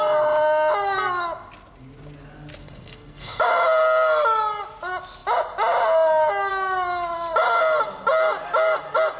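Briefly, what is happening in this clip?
Rubber squawking-chicken toys squeezed by hand, giving loud screeches that slide down in pitch. Long drawn-out screams alternate with quick runs of short squawks.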